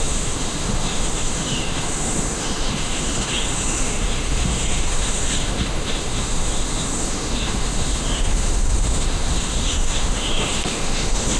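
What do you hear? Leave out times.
Grassland ambience.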